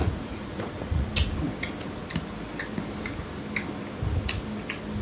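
A person chewing a mouthful of biryani rice with the mouth working openly, making irregular wet clicks and lip smacks at about two a second, with a few soft low thuds.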